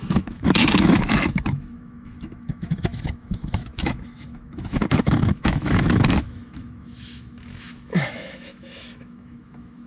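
A man's heavy, strained breathing close to the microphone: several long, loud breaths and a short grunt near the end, as he strains to twist a stuck spin-on oil filter loose by hand.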